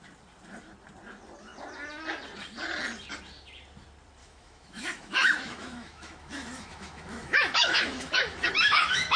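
Cocker spaniel puppies barking and yipping while play-fighting, in short bursts that come thicker and louder near the end.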